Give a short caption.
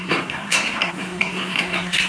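A person chewing mouthfuls of fried instant noodles, with short wet smacks and light clicks of chopsticks against a plate and a glass bowl.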